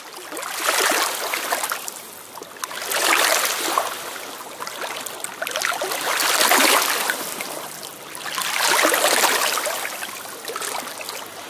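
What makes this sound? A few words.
waves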